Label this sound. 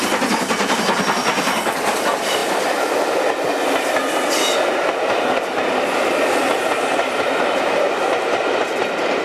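steam train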